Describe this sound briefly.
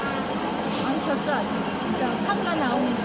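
Train rolling slowly out of a station, heard from inside the carriage at an open door: a steady running rumble of engine and wheels on rail.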